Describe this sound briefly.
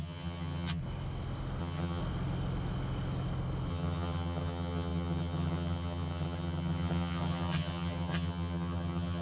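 Heavy diesel engine of a Cat 988 wheel loader running steadily.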